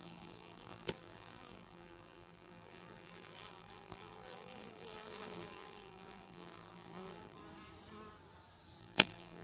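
Honeybees buzzing as they fly close past, the pitch wavering up and down as each one comes and goes. A sharp tap sounds about half a second in, and a louder one near the end.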